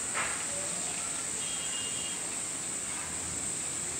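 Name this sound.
background noise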